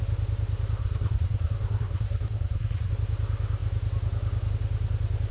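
Kymco AK550 maxi-scooter's parallel-twin engine idling steadily: a low, even, rapid pulse.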